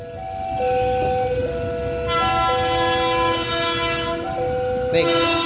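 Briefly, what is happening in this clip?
A level-crossing alarm rings in two alternating notes. A KRL Commuterline electric train sounds two long horn blasts.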